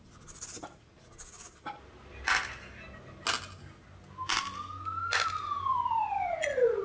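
A large knife cutting the husk of a young green coconut: a few soft scraping strokes, then four sharp knocks from the blade about a second apart. Over the last three seconds a single tone rises, falls slowly and begins to rise again.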